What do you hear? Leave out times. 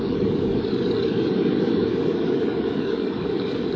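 Steady low, muffled rumble of a large indoor amusement park hall: the background ambience of rides and ventilation, with no single event standing out.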